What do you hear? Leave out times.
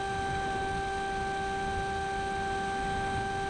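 Electric motor and propeller of an RC flying wing running at a steady throttle, a constant high whine that holds one pitch, heard from a camera mounted on the plane with wind rushing over the microphone.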